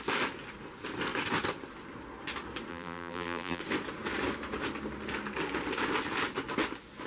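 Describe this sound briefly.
Maine Coon cat pouncing and scrabbling on a fabric bed cover while playing with a teaser wand: irregular rustling with sudden knocks and thumps.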